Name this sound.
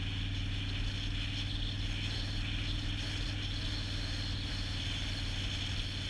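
motorcycle engine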